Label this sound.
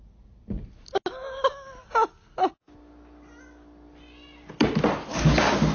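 cat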